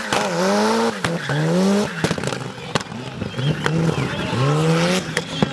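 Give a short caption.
Mitsubishi Lancer Evolution's turbocharged four-cylinder race engine revving in short bursts.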